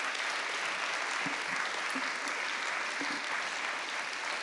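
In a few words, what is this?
applause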